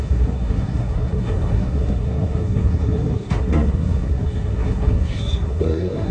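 Enoden (Enoshima Electric Railway) train running, heard from the cab: a steady low rumble of wheels on rail, with a few short clicks and brief faint squeals.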